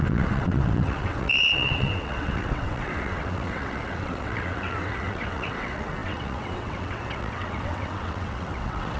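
A single short, high whistle blast about one and a half seconds in. Low rumbles of wind on the microphone come before it, and faint bird chirps come after.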